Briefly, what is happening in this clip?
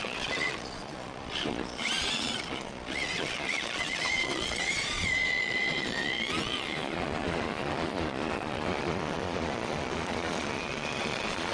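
Axial SCX10 III Base Camp 1/10 electric RC crawler driving through river water and over rock.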